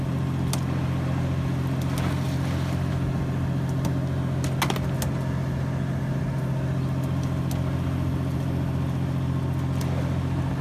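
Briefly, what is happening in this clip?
A fishing boat's engine running with a steady low hum.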